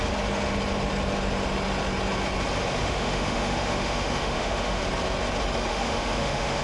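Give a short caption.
Kawasaki Versys 650's parallel-twin engine running at a steady cruise, with wind and road noise from riding at speed.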